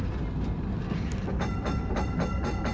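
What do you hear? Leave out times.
Historic street tram running slowly on its rails with a steady low rumble.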